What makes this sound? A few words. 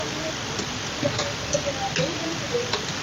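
keyboard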